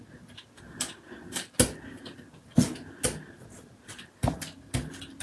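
Small brayer rolling acrylic paint across a gel printing plate, faint, with several short sharp clicks and taps scattered through as the roller is set down, lifted and worked back and forth.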